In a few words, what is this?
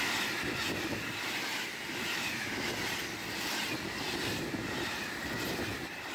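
freight train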